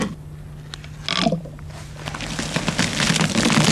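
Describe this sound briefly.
A few light clicks and taps.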